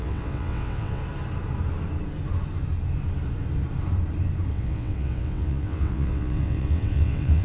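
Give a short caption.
Norfolk Southern double-stack intermodal freight train's cars rolling past at close range.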